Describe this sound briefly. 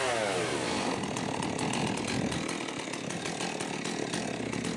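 Holzfforma G388 two-stroke chainsaw (a Stihl MS380 clone) revving and cutting through a small maple trunk, its pitch dropping as the chain loads in the wood and climbing again when the throttle is blipped between cuts, several times over.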